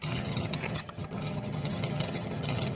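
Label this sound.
electrical arcing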